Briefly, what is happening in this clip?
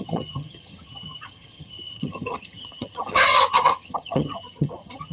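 Domestic chickens clucking while pecking at feed in a metal bowl and on boards, with sharp taps of beaks.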